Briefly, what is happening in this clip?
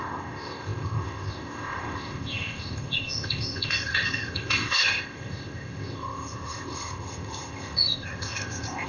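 A large kitchen knife cutting through a baked nut-crusted cake on a ceramic plate: crisp crackling as the blade goes through the crust.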